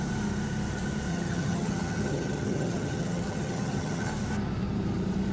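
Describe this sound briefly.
CF Moto X10 1000 ATV's V-twin engine running while riding, its pitch rising and falling with the throttle.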